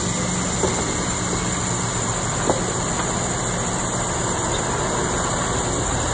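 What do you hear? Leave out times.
Homemade cantilever laser engraver with a NEJE 6 W laser module running while it burns into wood.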